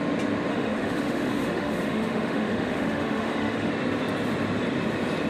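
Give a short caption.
New York City subway G train heard from inside the car as it pulls out of a station and runs into the tunnel: a steady, loud rumble of wheels on rail.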